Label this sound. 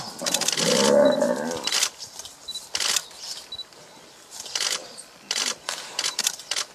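lion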